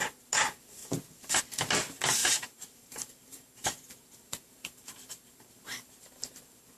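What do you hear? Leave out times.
Irregular light clicks and taps of hard plastic as hands handle a toy playset and set a small puppy figure in its tire swing.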